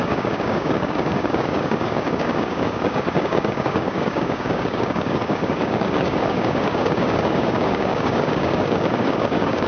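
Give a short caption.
Paramotor engine running steadily in flight, with wind rushing over the microphone.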